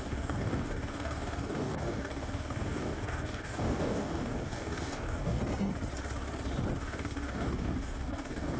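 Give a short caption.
Adventure motorcycle engine running at low revs, its pitch swelling and easing as the rider works the throttle up a rocky dirt trail.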